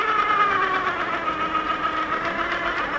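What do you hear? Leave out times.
Whine of an RC scale crawler's electric motor and geared transmission, its pitch rising and falling with the throttle as it crawls over rock.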